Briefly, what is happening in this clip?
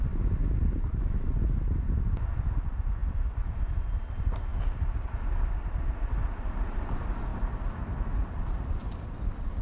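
Loud wind buffeting on a microphone mounted beside a car's front wheel, mixed with tyre noise on pavement, as the 2009 Nissan Altima Hybrid drives along.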